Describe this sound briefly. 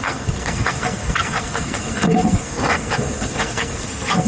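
A knife cutting and peeling the fibrous husk of an orange king coconut.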